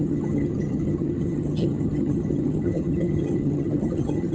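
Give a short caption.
Steady low drone of a jet airliner's cabin in flight, the engines and rushing air at an even level during the climb after takeoff, with a faint thin high tone running steadily over it.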